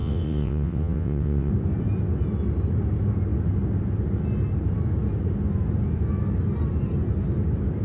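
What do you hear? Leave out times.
Steady loud low rumble.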